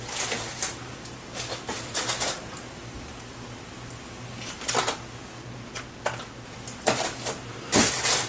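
Irregular short, crisp snips and rustles of wet hair being cut with scissors and combed through, a dozen or so in small clusters, the loudest about eight seconds in.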